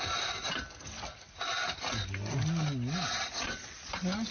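Hand-worked borewell drilling rig being worked by its long wooden lever, giving repeated rasping, rubbing strokes of wood on wood. A low wavering voice sounds about two seconds in.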